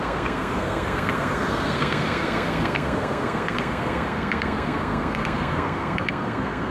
Stadtkern, Essen, Deutschland - essen, friedrich ebert str, traffic signs
An einer Ampelanlage mit akustischem Signal für sehbehinderte Menschen. Der Klang der klickenden Pulssignale in der stark befahrenen Verkehrssituation.
At a traffic sign with acoustic signals for blind people. The sound of the clicking puls signal inside the dense traffic situation.
Projekt - Stadtklang//: Hörorte - topographic field recordings and social ambiences